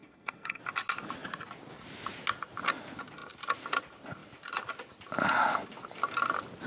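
Small clicks, taps and rustles of hands handling a fishing rod holder mount and its nut hardware while fitting them to a bicycle frame, with a short scraping rustle about five and a half seconds in.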